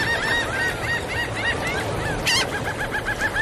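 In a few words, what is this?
birds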